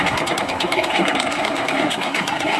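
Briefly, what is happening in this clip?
Innova longarm quilting machine stitching a straight line.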